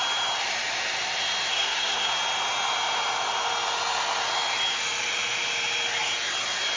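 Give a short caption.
Revlon One-Step Volumizer hot-air brush running on its fan, a steady, loud rush of air with a high whine over it, as it dries and styles hair wound around the brush.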